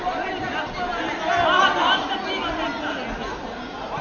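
Indistinct chatter of many overlapping voices from spectators and coaches, echoing in a large sports hall.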